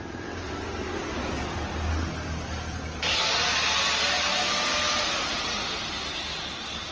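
Power tool sawing through a steel car exhaust pipe: a steady hiss starts abruptly about two and a half seconds in and slowly fades, over a low workshop hum.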